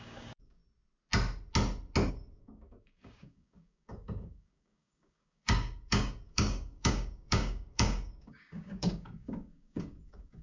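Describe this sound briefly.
Hammer blows on wooden window trim, in quick runs of sharp knocks, as the trim is knocked and pried loose from the shed wall.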